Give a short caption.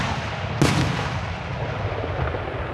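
Fireworks display.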